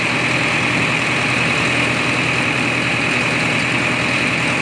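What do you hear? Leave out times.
Engine of a road-rail tractor running steadily as it travels along railway track, heard from on board as a loud, unchanging drone.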